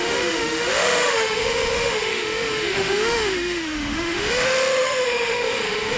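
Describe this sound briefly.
Whine of a ZMR250 racing quadcopter's T-Motor 1806 2300kv brushless motors spinning HQ 5x4.5 props, heard from the onboard camera. The motors sound as several close tones whose pitch rises and falls constantly with the throttle, dropping off and climbing back up several times.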